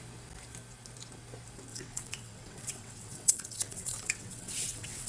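Wet squishing of a hand rubbing liquid marinade into a raw pork leg in a metal baking tray, with scattered small clicks and a sharper tap about three seconds in, over a steady low hum.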